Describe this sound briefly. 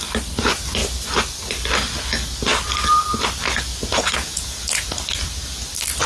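Biting and chewing a mini chocolate cupcake topped with a Crown Sando sandwich biscuit, a quick irregular run of crisp crunches from the biscuit layer.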